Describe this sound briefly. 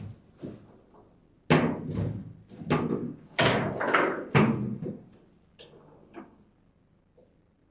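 Table football in play: quick runs of sharp knocks and clacks from the ball and the players' rods striking, in three bursts with a quiet spell in between.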